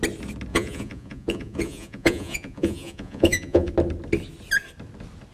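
Dry-wipe marker writing on a whiteboard: a run of short, irregular strokes and taps, with a couple of brief high squeaks near the end.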